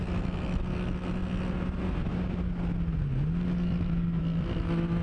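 Motorcycle engine running steadily at road speed with wind rush; its pitch dips briefly and recovers about three seconds in.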